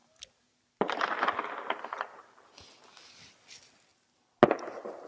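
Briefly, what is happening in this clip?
Firecrackers going off.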